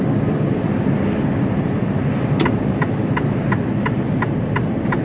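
Steady engine and road rumble inside the cab of a moving Mercedes Actros truck. About halfway in, the turn indicator starts clicking steadily at about three clicks a second as the truck signals right.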